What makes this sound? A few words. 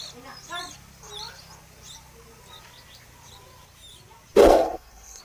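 bird nestlings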